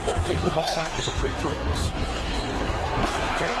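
Basketball dribbled on a hardwood court in an arena, heard through the game broadcast over a steady crowd hubbub, with faint short squeaks.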